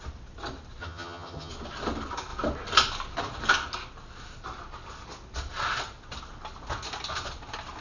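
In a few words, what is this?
handling noise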